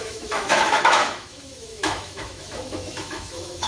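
Hands handling raw salmon fillets in a plastic tray: a rustling, shuffling stretch about a second in, then a sharp knock about two seconds in and a small click near the end.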